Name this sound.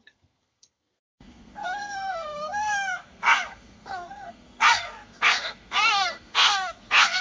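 puppy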